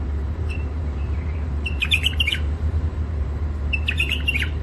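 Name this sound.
bulbul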